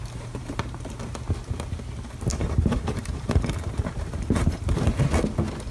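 Hands working an elastic Bongo Tie and a paper clip through a hole in a cork bulletin board. Irregular light taps, clicks and fiddling sounds, busier from about two and a half seconds in.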